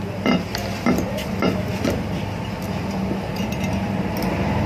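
Metal clinks as the steel pressure plate of an electric iron is handled and seated onto the iron's soleplate over the heating element: four sharp knocks in the first two seconds.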